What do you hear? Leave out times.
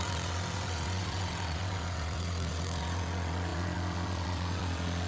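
Honda EU2200i and EU3200i inverter generators running together in parallel under about 2000 watts of lighting load.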